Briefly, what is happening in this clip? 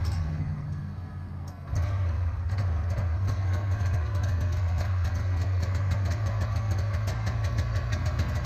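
Cold start of a 1994 Polaris Indy 440 snowmobile's two-stroke engine.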